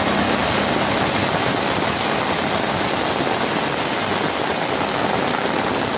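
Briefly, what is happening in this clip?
Heavy rain falling steadily.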